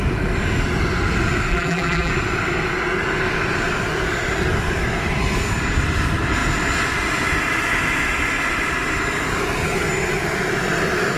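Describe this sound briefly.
Kingtech K85 G4 model jet turbine running steadily at taxi power: a rushing exhaust with a thin, high, steady whine over a low rumble.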